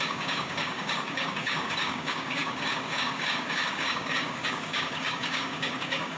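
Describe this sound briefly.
Pomeranian puppy panting steadily in a quick, even rhythm.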